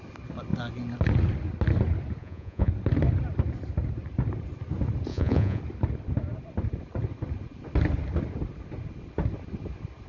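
Aerial firework shells bursting in an irregular run of loud bangs, the biggest about a second in, near three and five and a half seconds, and at eight seconds, with low rumbling between them.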